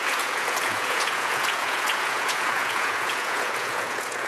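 Audience applauding: a steady patter of many hands clapping that tails off near the end.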